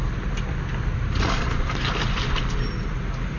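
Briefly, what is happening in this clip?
Steady low rumble of an idling vehicle engine.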